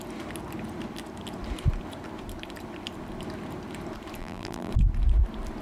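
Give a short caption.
Cat licking food from a small hand-held dish: a run of small, quick, wet licking clicks.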